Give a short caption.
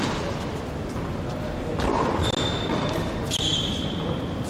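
Tennis practice rally on an indoor hard court.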